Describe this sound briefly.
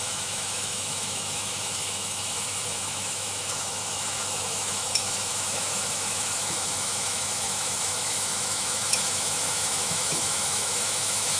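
Chicken pieces frying in oil in a frying pan.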